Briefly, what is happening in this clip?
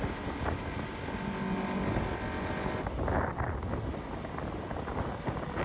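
Outboard motor running at speed, towing a tube, with wind buffeting the microphone and the rush of water from the wake.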